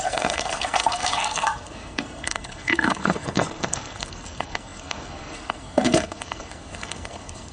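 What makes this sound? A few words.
pouring water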